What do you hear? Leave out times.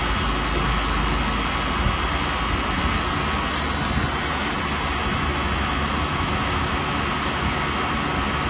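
Cartridge pen-style tattoo machine running with a steady hum as its needle works red ink into skin.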